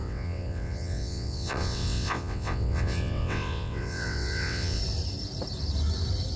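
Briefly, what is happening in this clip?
Hot soldering iron held on a damp radiator seam: faint sizzling and bubbling as water trapped in the seam boils at the tip, with three light ticks spread through.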